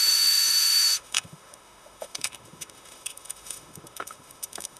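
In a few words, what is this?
heat gun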